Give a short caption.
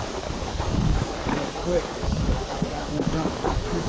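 Hooves of horses walking on a dirt forest trail: an uneven run of soft clops.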